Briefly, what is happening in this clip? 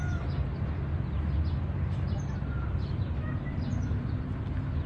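Steady low outdoor rumble, with short high chirps of small birds scattered through it.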